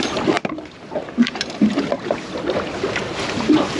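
Hinged plastic fish-measuring board being folded and handled, giving a few sharp clicks, over a background wash of wind and water. A louder thump comes at the very end.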